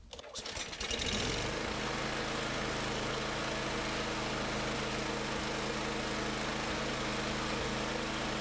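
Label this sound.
lawn mower engine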